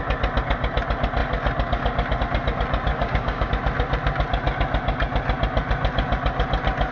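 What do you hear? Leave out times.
Eicher 242 tractor's two-cylinder diesel engine running steadily under load with a fast, even thudding beat, pulling a disc harrow through soil.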